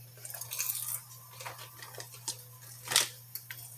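A person chewing sweet potato fries: soft, wet mouth sounds and small clicks, with one louder mouth sound about three seconds in.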